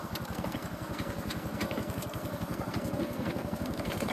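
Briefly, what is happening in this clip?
Small engine of a ride-on backyard-railroad train running steadily as the train rolls along the track, with scattered clicks and rattles from the cars.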